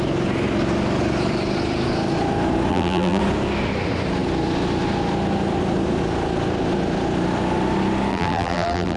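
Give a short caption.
Rental Biz go-kart's engine running steadily as heard from the driver's seat, its pitch rising and falling a little through the corners.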